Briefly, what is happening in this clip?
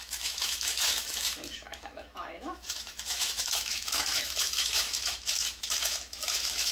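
Plastic wrapper of a store-bought rolled pie crust crinkling and tearing as it is pulled open by hand.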